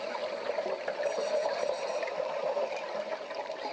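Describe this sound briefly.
Steady rushing, muffled water noise of an underwater recording, with no clear single events.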